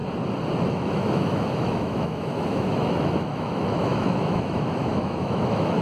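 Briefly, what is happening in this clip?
Storm surf: heavy waves breaking and washing over a rocky shore and concrete slabs, a continuous loud rush that swells as each wave breaks. Wind gusts across the microphone.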